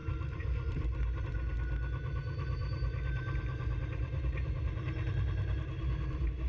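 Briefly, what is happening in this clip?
Onboard sound of a small electric race car driving on a road: heavy wind and road rumble on the microphone.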